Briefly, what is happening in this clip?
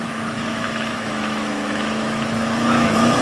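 Gasoline engine of a 1980s Chevrolet pickup running hard under load while pulling a weight-transfer sled, its tyres spinning in the dirt. The engine note holds steady.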